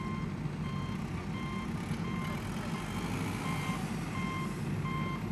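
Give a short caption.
Truck reversing alarm beeping at an even pace over a steady low engine rumble.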